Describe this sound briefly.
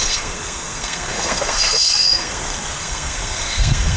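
River water running and trickling.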